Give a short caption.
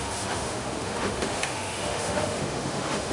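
Automatic book sewing machine running.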